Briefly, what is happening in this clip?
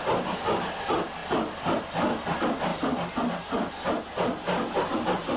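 Steam locomotive working hard.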